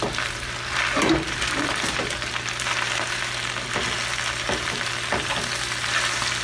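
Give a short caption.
Sliced sausage frying in oil in a skillet: a steady sizzle with scattered crackles.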